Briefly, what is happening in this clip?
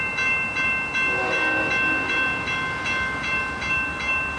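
Grade-crossing bell ringing rapidly while an approaching BNSF diesel freight locomotive sounds its multi-note air horn in a series of blasts.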